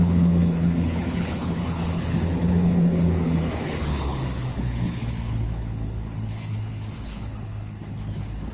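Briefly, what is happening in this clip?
A passenger train pulling out of the station platform.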